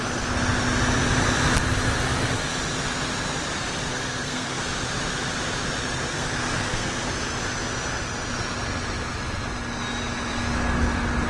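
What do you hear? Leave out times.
Electric motor and propeller of a ParkZone T-28 radio-controlled model plane, heard from a camera mounted on the airframe.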